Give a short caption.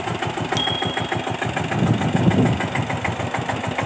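Kamco power tiller's single-cylinder diesel engine chugging steadily as the machine drives on its cage wheels.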